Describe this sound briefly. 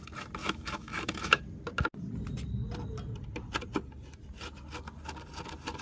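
Metal tools and small metal parts clinking and clanking irregularly as they are handled during hand work on a motorbike frame.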